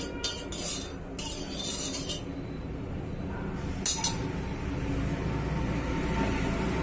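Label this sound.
spatula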